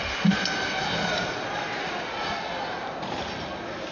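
Hockey rink ambience: a low murmur of crowd voices and arena noise that slowly fades, with one sharp knock a little over half a second in.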